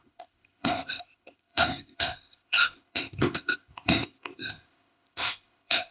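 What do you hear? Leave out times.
Metal spoon and fork clinking and scraping against a glass bowl of rice: about a dozen short, sharp clinks at irregular intervals.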